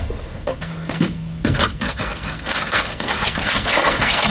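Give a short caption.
Foilboard polystyrene foam insulation panel rubbing and scraping against the bus's steel wall frame as it is pushed and pressed into place by hand.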